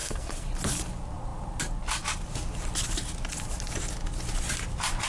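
Comic books being flipped through in a back-issue box: a run of short plastic crinkles, taps and rustles over a steady low background hum.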